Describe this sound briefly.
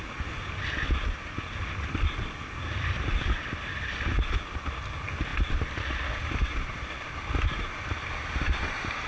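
Wind buffeting the microphone of a camera riding on a longboard, over the steady roll of the board's wheels on asphalt.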